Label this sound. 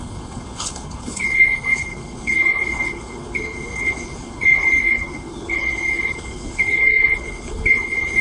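lift alarm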